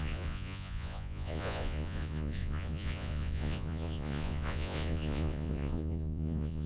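Kayak being paddled on open water: irregular splashes and water sounds over a steady wind rumble on the microphone.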